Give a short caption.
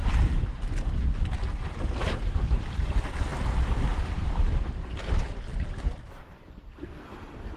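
Wind buffeting the microphone over the sound of waves washing at sea. It is loud and gusty.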